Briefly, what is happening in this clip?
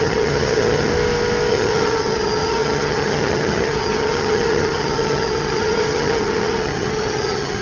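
Hexacopter's electric motors and propellers whining steadily in flight, recorded on board.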